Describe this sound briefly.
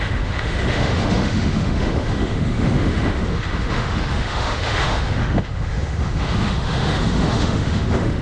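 Wind buffeting the microphone of a camera worn by a skier going downhill at speed, a steady low rumble.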